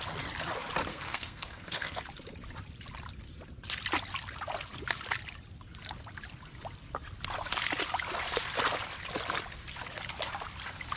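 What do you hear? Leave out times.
Shallow muddy water splashing and sloshing as hands grab and wrestle a fish in it, in irregular bursts with sharp splashes.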